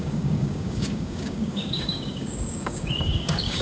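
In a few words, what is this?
bird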